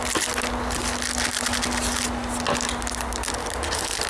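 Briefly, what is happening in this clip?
Plastic packaging of replacement lighter cotton crinkling and tearing as it is opened and the cotton wadding pulled out.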